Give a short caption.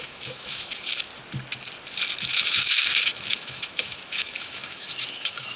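Short digging shovel scraping and cutting into soil under a layer of dry leaves, in irregular rasping strokes with leaves crackling.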